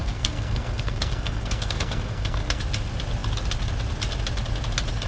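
A low, steady rumble with scattered sharp clicks and crackles over it.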